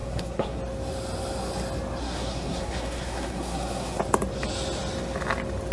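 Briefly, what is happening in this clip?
A plastic squeeze bottle of horseradish sauce being squeezed out, with faint soft squirts and a few light clicks and taps, over a steady faint hum.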